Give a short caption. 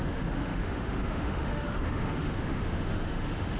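City street traffic.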